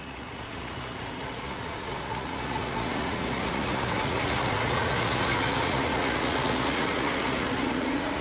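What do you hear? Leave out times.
ČD class 742 diesel locomotive's six-cylinder ČKD engine pulling away under load with a passenger train.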